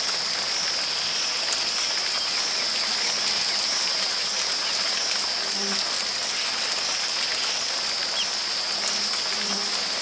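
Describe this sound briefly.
Rain falling on the river and the surrounding rainforest, with a steady, high-pitched insect chorus over it.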